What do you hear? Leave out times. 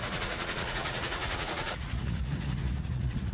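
Union Pacific 844, a 4-8-4 steam locomotive, working upgrade, its exhaust beating in a rapid, even stream of chuffs heard from a car pacing alongside.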